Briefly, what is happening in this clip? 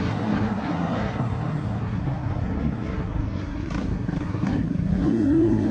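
Small, high-revving racing engines repeatedly speeding up and backing off.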